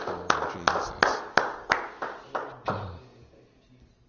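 One person clapping their hands steadily, about three claps a second, each clap echoing in the room. The claps fade and stop about three seconds in.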